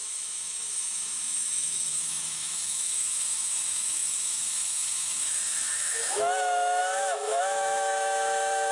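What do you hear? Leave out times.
Steam chime whistles on a manifold blowing loud, steady multi-note chords.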